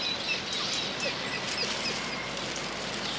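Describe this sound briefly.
Birds chirping.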